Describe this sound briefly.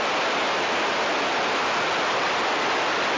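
Freefall wind rushing over the camera microphone in a tandem skydive: a loud, steady rush of air.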